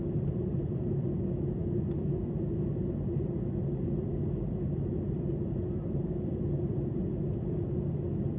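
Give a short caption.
Cabin noise inside a Boeing 737-800 in flight: its CFM56-7B jet engines and the airflow give a steady low rumble with a constant hum.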